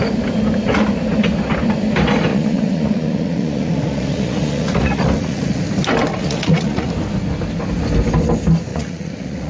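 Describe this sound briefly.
Excavator's diesel engine working steadily under hydraulic load while the steel bucket digs into rocky soil.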